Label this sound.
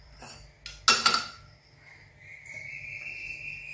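dishes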